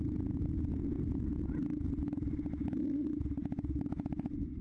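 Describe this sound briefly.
Polaris Predator 500 ATV's single-cylinder four-stroke engine running under way, its note rising and falling with the throttle.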